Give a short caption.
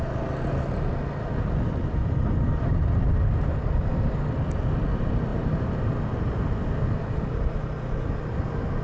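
Motorcycle engine running steadily while riding, under an even rush of road noise.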